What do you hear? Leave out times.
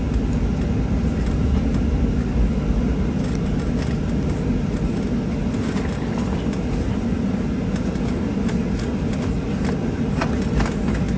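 Jet airliner rolling on the ground after landing, heard inside the cabin: a steady low rumble of the engines and wheels through the fuselage, with a few faint rattles.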